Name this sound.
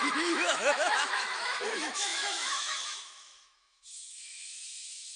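laughter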